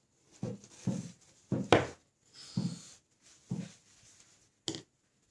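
Small plastic paint pots and a paintbrush handled on a wooden table: a few soft knocks and two sharp clicks, the loudest about one and a half seconds in and another near the end.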